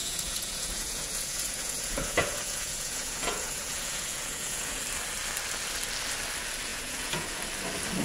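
Food frying in a cast iron skillet on a coal stove, a steady sizzle with a few scattered clicks.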